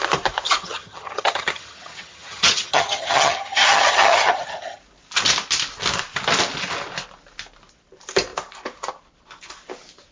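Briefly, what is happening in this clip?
A clear plastic zip-top bag crinkling and rustling in irregular handfuls while a lidded plastic food container is handled and slipped inside it, with short pauses between bouts.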